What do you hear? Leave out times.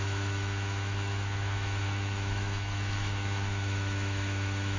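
HobbyKing Tiger Moth RC model biplane's motor and propeller running steadily in flight, heard close up from a camera mounted on the plane.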